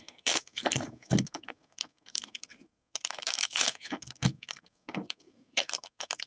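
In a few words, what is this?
card packs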